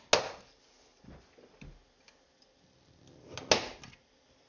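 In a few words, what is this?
knocking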